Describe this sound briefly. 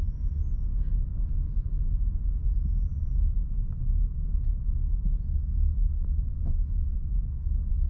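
Car driving slowly, heard from inside the cabin: a steady low rumble of engine and tyres on the road.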